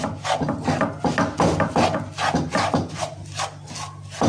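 Wooden spoon scraping and stirring gritty semolina through sugar syrup in a frying pan, in quick repeated strokes of about three a second, with one louder scrape near the end.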